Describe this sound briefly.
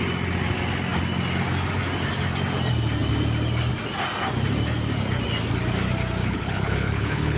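A John Deere tractor's diesel engine runs under load while the front loader digs, lifts and tips. Its steady low note dips and shifts several times as the work changes.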